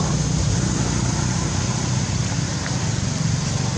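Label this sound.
engine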